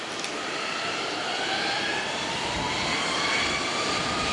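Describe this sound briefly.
Airbus A320's IAE V2500 turbofans spooling up for the takeoff roll.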